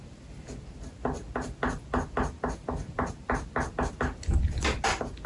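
Green coloured pencil scratching on paper in faint, short, quick strokes, about three or four a second, starting about a second in.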